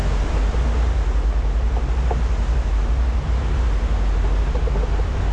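Airflow of a hang glider in flight buffeting the glider-mounted camera's microphone: a loud, steady low rumble of rushing wind.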